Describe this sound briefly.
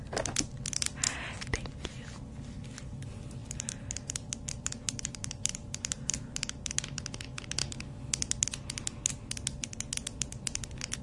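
Long fingernails tapping and scratching rapidly on the plastic frame of light-up LED glasses, close to the microphone: a dense run of fast, crisp clicks.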